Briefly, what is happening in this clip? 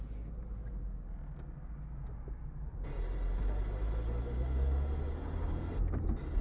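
Car driving at low speed, heard from inside the cabin: engine and road rumble swelling and easing with speed.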